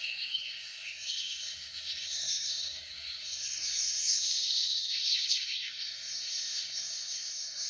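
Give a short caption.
Many birds chirping together: a dense, continuous chorus of short high chirps, with a faint steady drone beneath.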